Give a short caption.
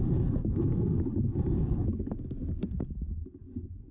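A wooden book plough (ploughing press) pushed back and forth along a clamped book block, its blade shaving strips off the edge of coarse handmade paper.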